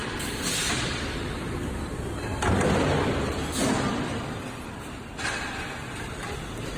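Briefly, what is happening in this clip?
Cookware-factory machinery running loudly.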